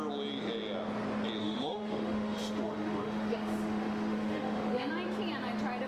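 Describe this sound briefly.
People talking in conversation over a steady low hum.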